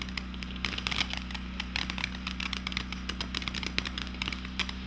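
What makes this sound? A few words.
firework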